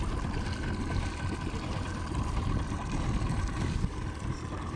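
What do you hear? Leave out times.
Mercury outboard motor running steadily behind a trolling boat, with wind rumbling on the microphone.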